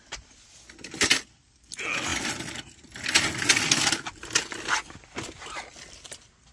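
Rustling, scraping and handling noise as a person gets down onto a concrete driveway to reach under a car, with a couple of sharp knocks about a second in and longer spells of scuffing after that.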